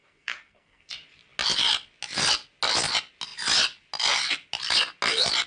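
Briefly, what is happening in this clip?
A knife being sharpened.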